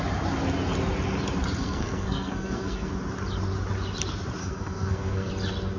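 An engine running steadily with a low hum, and short high chirps every so often.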